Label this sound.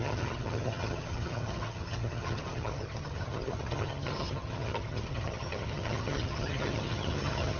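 diesel engine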